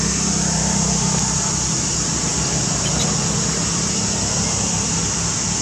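Steady outdoor background noise: a continuous high hiss over a low hum, unchanging and with no distinct events.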